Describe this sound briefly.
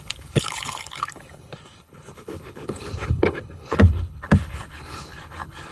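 A microfiber cloth being swished and squeezed in a bucket of soapy water, with water splashing and trickling. Several sharp knocks of things being handled break in.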